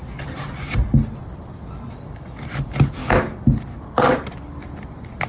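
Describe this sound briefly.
Cardboard and paper wrapper of a firework cake being torn and peeled off by hand, in many short, irregular rips and crinkles.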